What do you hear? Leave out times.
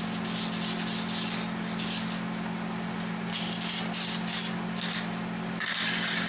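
Aerosol spray can hissing: a few short sprays.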